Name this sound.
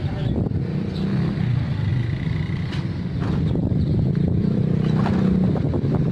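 truck engine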